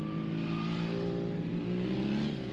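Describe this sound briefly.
Several motorcycles pulling away and riding past one after another, their engines revving, pitch rising and falling as each goes by, over the steady note of an idling engine.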